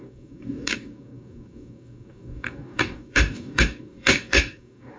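Small brass lock pins clicking out of a padlock's plug onto a plastic pin tray. There is one click about a second in, then a quick run of about six sharp clicks in the second half.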